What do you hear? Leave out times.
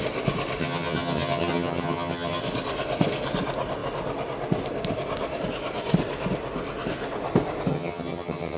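Moving passenger train heard from an open coach doorway: a steady rumble of wheels on the rails with frequent irregular knocks as the wheels cross rail joints.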